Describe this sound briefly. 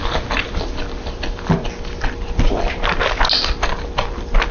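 Close-miked eating of spicy stir-fried noodles and kielbasa sausages.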